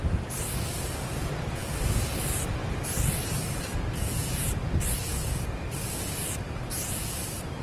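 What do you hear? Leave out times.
Aerosol spray paint can hissing in many short bursts with brief pauses between.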